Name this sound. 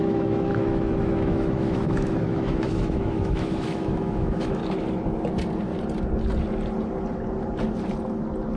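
trolling motor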